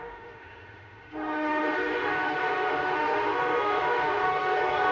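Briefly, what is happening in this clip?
Locomotive horn sounding the grade-crossing signal: two long blasts, a short one and a final long one, a chord of several tones. A low steady train rumble runs beneath and between the blasts.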